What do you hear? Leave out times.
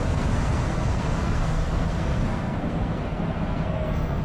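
City street traffic noise: a steady low rumble of cars and engines along the avenue, with general street hum.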